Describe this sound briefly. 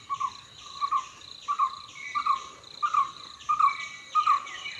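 Outdoor wildlife ambience: a steady insect drone with scattered chirps.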